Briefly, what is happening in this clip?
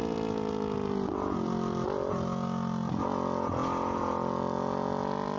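Sport motorcycle engine at speed on a racetrack: its pitch drops as the bike slows into each corner and climbs again as it accelerates out, over and over.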